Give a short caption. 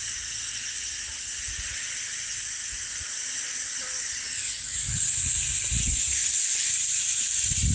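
Green bamboo tubes of chicken roasting on a wood fire, hissing and sizzling as steam escapes from them.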